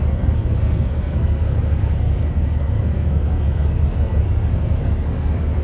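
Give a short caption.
Low, steady rumble of the Viking Line cruise ferry Gabriella's engines as the ship manoeuvres away from the quay on departure, with a faint thin hum above it.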